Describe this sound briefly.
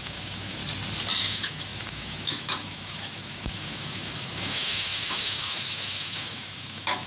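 Egg and vegetables sizzling in a hot wok with a steady hiss as the added water cooks off. A metal spatula stirs them and scrapes the pan now and then.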